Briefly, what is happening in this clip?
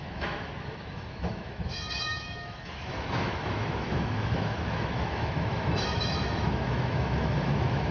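Tram rolling slowly on rails as it is towed.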